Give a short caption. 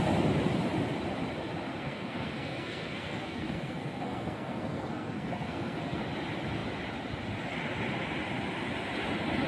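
Surf breaking on a sandy beach.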